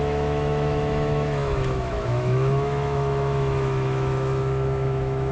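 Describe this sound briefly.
Hidea 15 hp outboard motor running under way.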